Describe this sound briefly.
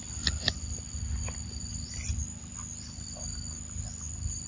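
Forest insects keep up a steady high drone, over a low rumble. Scattered sharp clicks and crunches come as macaques bite and chew pieces of cucumber.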